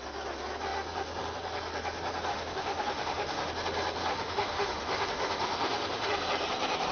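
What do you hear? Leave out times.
Cross RC Demon scale crawler driving.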